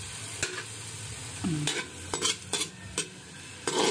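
A metal spoon scraping and tapping against a metal wok, stirring sliced onions that sizzle in a little oil, with a steady hiss under a run of sharp taps and a louder scrape near the end.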